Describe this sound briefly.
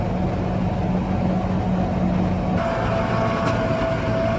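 Heavy diesel machinery working a maize silage pit: John Deere tractors unloading Kaweco forage wagons and a Case 621F wheel loader pushing chopped maize with its leveller blade. The engines run steadily.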